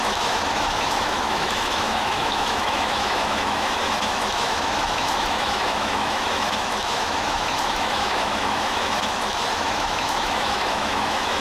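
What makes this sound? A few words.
creek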